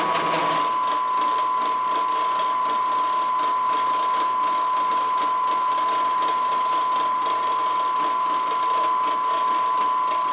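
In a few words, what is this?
hole saw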